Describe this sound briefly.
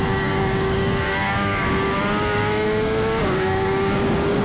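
BMW S1000RR's inline-four engine running at high revs under way.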